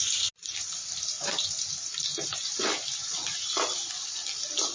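Sliced onions frying in hot oil in a metal kadai: a faint steady sizzle with scattered crackles and pops, as a spoon stirs them. The sound drops out briefly just under half a second in.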